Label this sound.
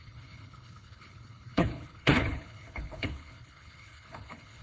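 frying pan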